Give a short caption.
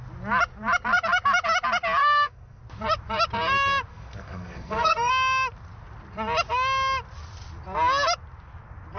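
Goose calls blown hard and fast: rapid strings of Canada goose clucks and honks in several bursts.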